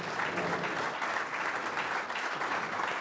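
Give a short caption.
Audience applauding.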